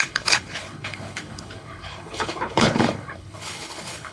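Pigeons cooing, with a few sharp clicks in the first half second and a louder knock about three seconds in.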